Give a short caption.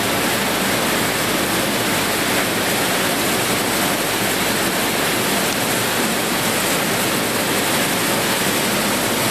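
Grain dryer running under test after its broken drive chain was repaired: a loud, steady machinery noise that holds unchanged throughout.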